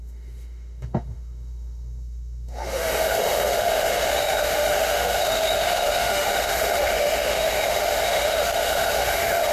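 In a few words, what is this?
hair dryer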